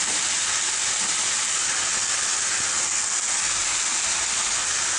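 Chopped vegetables (onion, tomato, carrot and capsicum) sizzling in hot oil in a frying pan over a high gas flame, a steady, even hiss.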